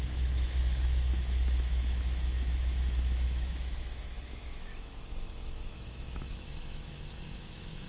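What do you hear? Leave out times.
Paramotor's backpack engine and caged propeller running steadily in flight.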